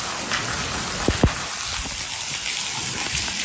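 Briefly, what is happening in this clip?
Steady rain falling, with a few sharp close taps.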